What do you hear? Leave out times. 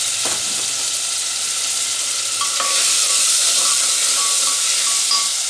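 Chopped tomatoes and brinjal sizzling in hot oil with onions in an aluminium pressure cooker: the tempering (vaghar) stage of cooking.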